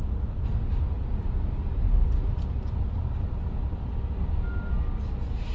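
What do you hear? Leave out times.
JR Kyushu KiHa 125 diesel railcar heard from inside the cabin, slowing to a stop at a station: a low rumble of the DMF13HZ diesel engine and running gear that eases off gradually.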